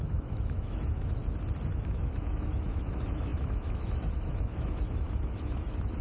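Wind buffeting the action camera's microphone while riding a bicycle: a loud, steady low rumble.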